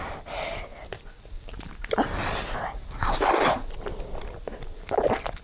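Close-miked eating sounds of fufu with okra soup: wet mouth noises and chewing in short bursts, the loudest about three and a half seconds in as the food goes into the mouth.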